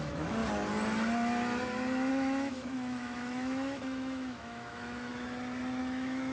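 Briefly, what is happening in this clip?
Car engine running hard at speed: it cruises steadily.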